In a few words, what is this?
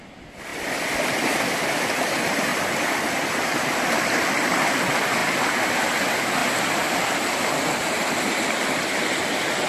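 stream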